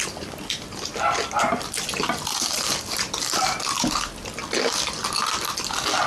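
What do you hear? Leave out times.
Several people eating crispy pata (deep-fried pork knuckle) with their hands: many short clicks, with crunching and smacking bites and chewing, and clinks of plates and utensils.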